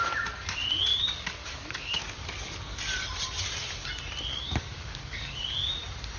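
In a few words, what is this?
birds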